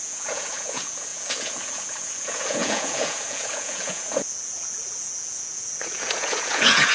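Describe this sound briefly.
Pond water splashing and sloshing as a man wades through lily pads and wrestles a thrashing snakehead fish.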